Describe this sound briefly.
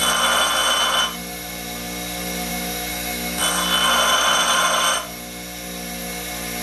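Bench grinder running steadily while a twist drill's cutting edge is touched lightly against the side of the wheel in two short grinding passes.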